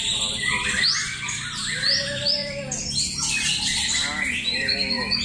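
Several white-rumped shamas (murai batu) singing at once in a contest, a dense, unbroken chorus of overlapping whistles, quick rising sweeps and harsh notes.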